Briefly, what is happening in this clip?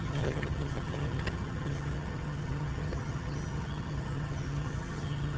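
Forest ambience: a steady low rumble.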